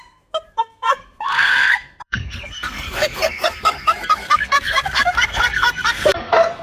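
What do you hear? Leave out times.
A dog barking.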